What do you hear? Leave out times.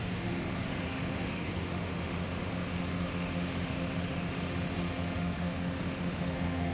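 New Holland TC5070 combine harvester's diesel engine running steadily as the machine drives up close.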